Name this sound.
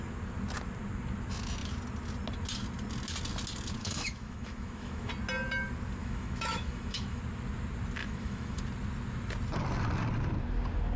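tow truck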